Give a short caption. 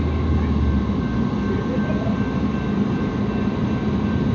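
Metra bilevel commuter train idling at a station platform with a steady low hum.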